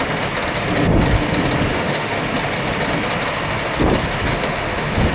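Steady wind rushing over an open outdoor microphone, with three short gusts buffeting it.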